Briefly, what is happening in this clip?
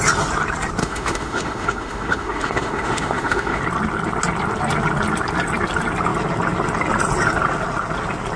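Curry boiling hard in a black iron kadai, a steady bubbling, with a spatula stirring and knocking against the pan.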